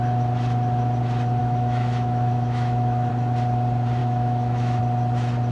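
Repeated short puffs of breath blown through a drinking straw onto wet acrylic paint, about one every three-quarters of a second, over a steady low electrical hum.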